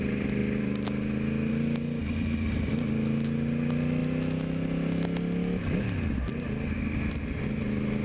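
Yamaha YZF-R1 inline-four engine pulling steadily at moderate revs, the pitch slowly climbing, with a brief dip in revs about six seconds in before it picks up again. Wind rushes over the helmet-mounted microphone throughout.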